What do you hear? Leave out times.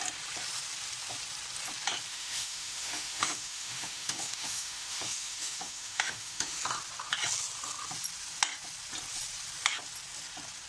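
Chopped ridge gourd and spices frying in oil in a stainless steel kadai: a steady sizzle, with a metal spoon scraping and clinking against the pan as it is stirred.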